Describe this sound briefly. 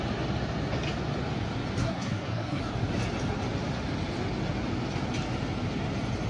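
Passenger coaches of a departing train rolling past: a steady rumble and rattle of wheels and running gear on the track, with scattered sharp clicks.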